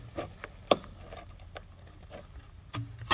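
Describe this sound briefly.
A few light knocks and taps.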